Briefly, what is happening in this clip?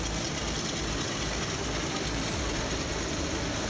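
Claas Lexion combine harvesters running while cutting rapeseed: a steady mix of engine rumble and threshing machinery noise with a strong high hiss.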